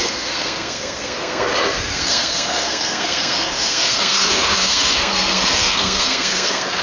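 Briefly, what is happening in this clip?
Oxy-acetylene torch flame hissing steadily as it heats a rusted steel door hinge, expanding the metal so the rust lets go of the hinge pin.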